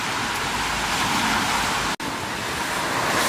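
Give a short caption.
Steady rushing noise of rain outdoors with a low rumble underneath.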